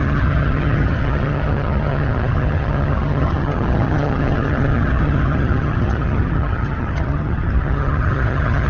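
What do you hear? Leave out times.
Road traffic on a seafront street: a steady rumble of cars.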